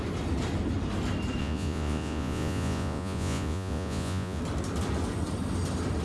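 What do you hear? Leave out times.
Double-stack intermodal freight cars rolling past close by: a steady heavy rumble of steel wheels on rail. Thin, high wheel squeals come and go.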